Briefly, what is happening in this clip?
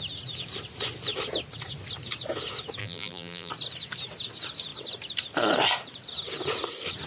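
Birds chirping in the background, a steady run of quick, high, short chirps, likely from chickens, over soft chewing.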